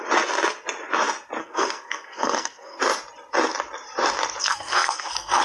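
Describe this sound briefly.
Close-miked biting and crunching of soft ice chunks coated in matcha powder: dense, rapid cracks as the ice is bitten and chewed, with a couple of brief pauses.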